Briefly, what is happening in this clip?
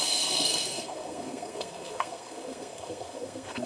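Scuba diver breathing underwater through a regulator.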